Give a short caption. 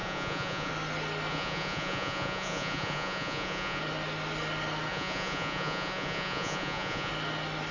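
Hot air rework gun blowing steadily, its fan giving a constant hum with an airy hiss, as it heats a phone logic board to loosen a soldered metal shield.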